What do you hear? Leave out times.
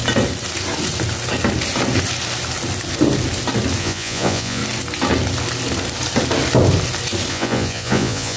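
Eggs sizzling steadily as they fry in hot oil in a pan, with a wooden spatula scraping and knocking against the pan as they are broken up and scrambled.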